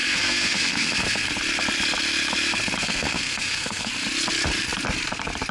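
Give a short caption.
Yamaha TT-R125 dirt bike's single-cylinder four-stroke engine running hard while ridden on a rough dirt trail, its pitch rising and falling over and over as the throttle opens and closes. Many sharp knocks and rattles from the bumpy trail run through it.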